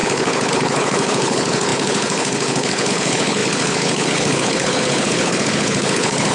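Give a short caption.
Briggs & Stratton Intek 15.5 HP 500cc overhead-valve engine on a ride-on mower, newly installed, running steadily.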